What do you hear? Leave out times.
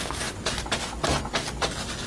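A paintbrush stroking clear coat onto a painted canvas: a string of soft, irregular brushing strokes.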